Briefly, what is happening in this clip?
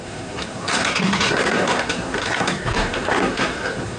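Scattered light taps, clicks and rustles of small handling noises in a small room, at irregular spacing.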